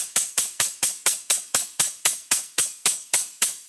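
Air-over-hydraulic pump of an exhaust pipe expander cycling at about four strokes a second, each stroke a sharp knock, as it drives the ram out into 0.065-inch wall exhaust pipe. The pace of the pumping is the sign of how hard the tool is working: it pumps slower as the ram nears its limit.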